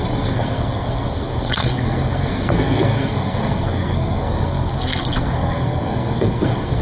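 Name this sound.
canoe paddle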